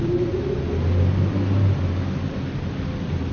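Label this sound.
background noise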